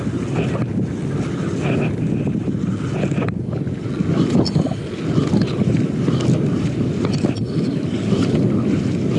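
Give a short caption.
Steady wind buffeting the microphone, with sea water washing against the hull of a small open boat.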